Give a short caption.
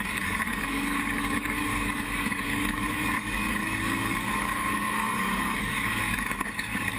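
Dune buggy engine running under way across soft sand, heard from the front of the car, its note rising and falling with the throttle.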